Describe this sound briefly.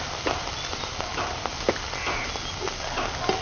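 Chopped pumpkin stem greens and grated coconut sizzling in a metal pan over a wood fire, with a wooden spatula stirring and scraping and scattered sharp clicks.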